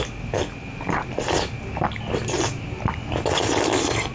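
Breathy mouth noises close to the microphone: short puffs and sucks of breath at the rim of a glass bowl, with small clicks between them and a longer breathy rush near the end.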